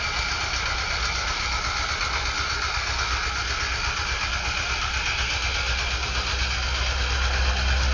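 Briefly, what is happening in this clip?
Low, steady rumble of a motor vehicle's engine.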